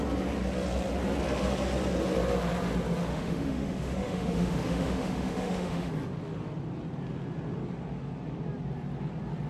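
A field of dirt-track modified race cars running hard on the track, their engines blending into one dense, steady drone. It turns quieter and duller about five and a half seconds in.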